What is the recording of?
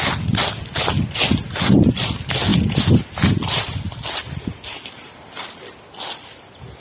Sound effects > Human sounds and actions
Walking on dry autumn leaves in the garden